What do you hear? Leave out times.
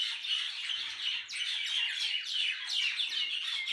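Dense, continuous chatter of a flock of small birds, many overlapping chirps and squawks.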